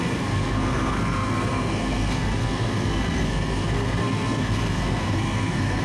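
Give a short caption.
A 30-tray rotary rack oven running, with its forced-draught burner firing: a steady mechanical hum with a few fixed tones.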